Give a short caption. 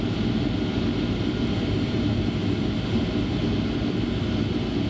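Jet airliner cabin noise on final approach: a steady drone of the engines and rushing air, heard from inside the passenger cabin.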